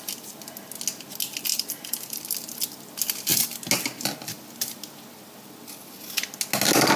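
Small cardboard drink carton handled on a counter with light knocks and rustles, then kitchen scissors cutting into the carton near the end, the loudest sound.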